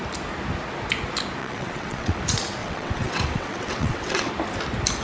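A person chewing pieces of fresh mango, heard as irregular small clicks and soft wet thumps.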